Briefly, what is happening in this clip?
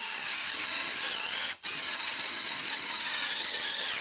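Cordless drill boring three holes through a hardwood block with Forstner bits.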